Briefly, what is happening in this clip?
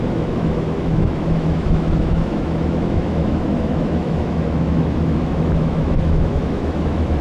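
Carpet-drying air movers running, a steady loud rush of fan noise with a low hum under it.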